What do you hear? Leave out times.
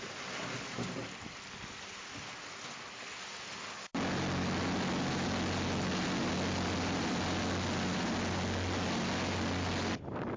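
Combat Boat 90's diesel engines running.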